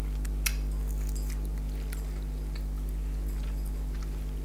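A steady low electrical hum, over which come a few faint clicks and wet mouth sounds of fingers picking small bones out of fried fish and chewing.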